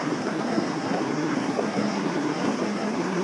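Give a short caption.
Steady rushing of a flowing mountain creek, an even hiss with no breaks.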